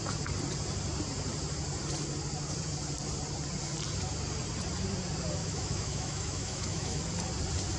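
Forest ambience: a steady, high-pitched insect buzz that does not change, with a single small click about half a second in.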